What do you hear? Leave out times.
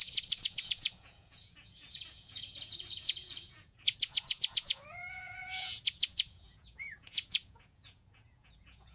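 Bar-winged prinia (ciblek) singing hard.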